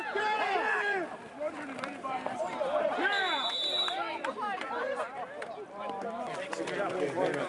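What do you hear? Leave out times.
Several men shouting and calling out at once on an open football field.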